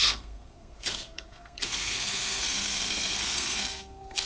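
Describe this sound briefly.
Lego Technic buggy's fast black L-motor, its reduction gear removed, whirring its geartrain.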